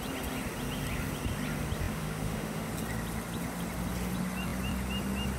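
Small birds chirping faintly over a low steady hum, with a run of five short, evenly spaced notes near the end.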